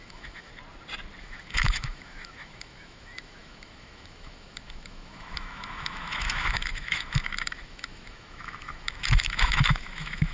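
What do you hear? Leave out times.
Snowboard riding through deep powder: the board hissing and scraping through the snow, with sharp knocks and thumps. There is one knock early.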